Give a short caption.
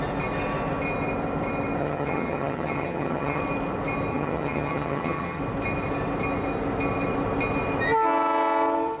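A diesel freight locomotive approaches with its engine running and sounds its multi-note air horn in a long, long, short, long pattern, the standard grade-crossing signal.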